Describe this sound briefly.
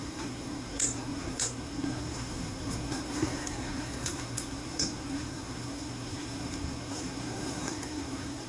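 A few sharp, scattered clicks and ticks as brittle leatherette is prised off the metal body of a Kodak Retinette II camera.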